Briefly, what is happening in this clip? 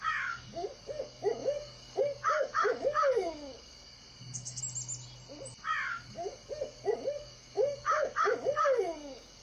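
Bird calls in a loop: clusters of three or four falling, caw-like calls with a quick high trill.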